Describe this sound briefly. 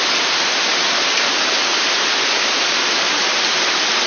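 Night insect chorus.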